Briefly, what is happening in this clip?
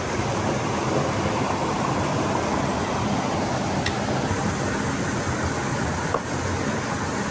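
Steady rush of a fast-flowing river.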